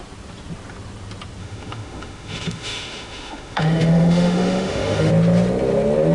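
Light clicks and rustling from a control knob being turned, then a sharp click about two-thirds in as the turntable's stepping motor starts, running with a loud whining hum whose pitch glides up and down as it drives the bridge through a belt.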